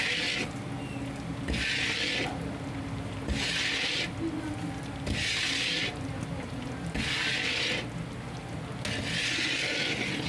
Twenty cents winter melon tea 兩角銀冬瓜茶 - Stirring an cooking
Shop owner stirring and cooking the winter melon. 老闆攪拌熬煮冬瓜